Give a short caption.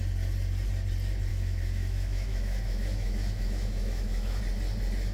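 1965 Pontiac GTO's 389 V8 idling steadily while still warming up after a cold start, heard from inside the cabin as a deep, even running sound.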